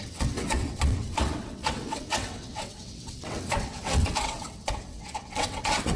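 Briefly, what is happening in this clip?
Irregular knocking and scraping as a net on a long pole is worked against wooden rafters to pry swiftlet nests loose, with quieter gaps between bouts of sharp knocks.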